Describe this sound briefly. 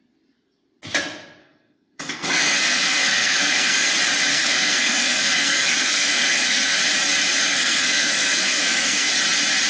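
Pneumatic garlic peeling machine blasting compressed air through its peeling chamber.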